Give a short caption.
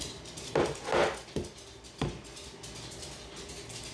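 Scattered knocks, clicks and rubbing of an LED drawing tracing pad and its packaging being unpacked and handled.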